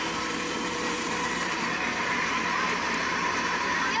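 Monster truck engine running with a steady whine, heard from across an arena and played back through a computer's speakers.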